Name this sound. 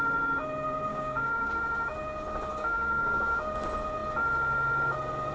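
siren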